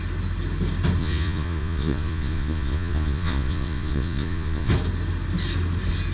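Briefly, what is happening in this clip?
Posch SmartCut 700 firewood saw running steadily.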